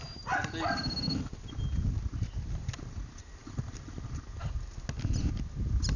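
Footsteps on loose dirt, over a steady low rumble.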